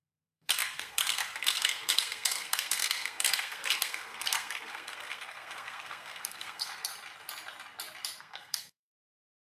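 Many hollow plastic marble-run balls rolling and clattering together down Lego Duplo marble-run chutes, a dense rattle of clicks and knocks. It starts suddenly about half a second in, thins out gradually, and cuts off abruptly near the end.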